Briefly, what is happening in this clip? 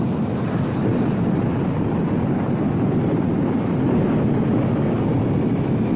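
Steady rumble of a moving vehicle mixed with wind noise on the microphone.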